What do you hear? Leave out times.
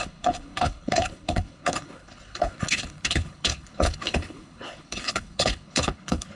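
Large knife chopping and scraping charred wood out of the burned-out hollow of a log being made into a wooden mortar. A few scattered knocks.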